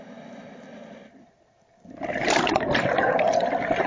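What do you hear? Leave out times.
Scuba diver breathing underwater through a regulator.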